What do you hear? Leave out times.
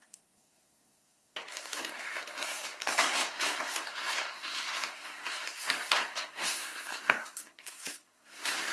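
A few faint handling clicks.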